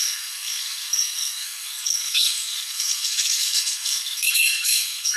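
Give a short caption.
Wild birds calling in short, sharp, high notes.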